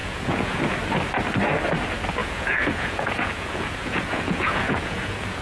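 Horses' hooves clopping irregularly on a dirt road as riders come in at a walk, over the steady hiss of an old film soundtrack.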